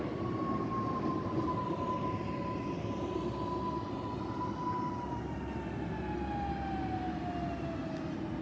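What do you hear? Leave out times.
Electric multiple unit train moving past close by, its wheels rumbling on the rails.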